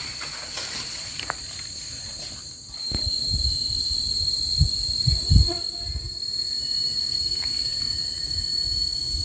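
Steady, high-pitched drone of forest insects at several pitches, growing louder about two and a half seconds in, with a few light clicks before that and some low thumps near the middle.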